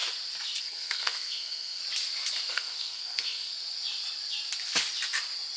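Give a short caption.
Steady high-pitched insect drone.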